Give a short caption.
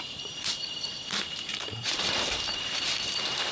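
Wet squelching and scraping as thick cooked mash is pushed out of a bamboo tube onto banana leaves.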